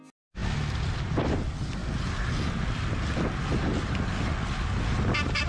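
Wind buffeting the microphone of a camera riding on a moving bicycle, a loud steady rumble. About five and a half seconds in, a horn gives a quick series of short beeps.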